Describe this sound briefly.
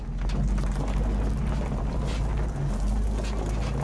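Nissan 4x4's engine running steadily at low revs as the truck crawls over the rocks, with the crunch and scrape of stone and gravel under the tyres.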